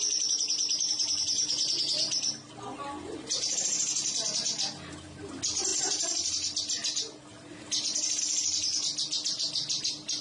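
Caged cucak cungkok giving four bursts of fast, high, rasping trilled notes, each one to three seconds long, with short pauses between: the sharp rolling 'besetan' call prized in contest birds.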